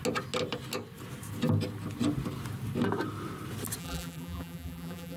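Allen wrench turning the small screw on a backup camera bracket: a few scattered light metallic clicks and knocks of the tool and the fittings.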